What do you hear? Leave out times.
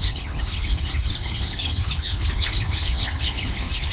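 Weaver birds chattering and buzzing at their colony: a dense, steady high chatter.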